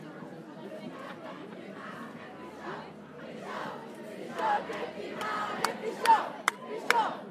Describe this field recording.
Non-violent demonstration in Louvain-La-Neuve : Youth For Climate. The students boycott school and demonstrate in the street. They want actions from the politicians. Very much wind, a little rain and 3000 young people shouting.